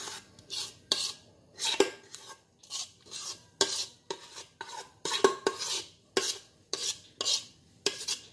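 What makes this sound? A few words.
spoon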